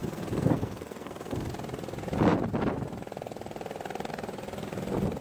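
Helicopter hovering low and setting down, its rotor and engine running steadily, with a fast, even rotor pulse in the second half. Gusts of rotor wash buffet the microphone about a second and a half and two seconds in.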